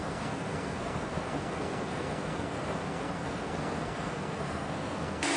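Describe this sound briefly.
632 cubic-inch twin-turbo big-block Chevy engine with twin 88 mm turbochargers, running hard on an engine dyno.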